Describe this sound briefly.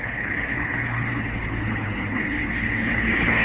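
Roadside traffic on a hill climb: cars, motorcycles and trucks passing one after another, each swelling and fading.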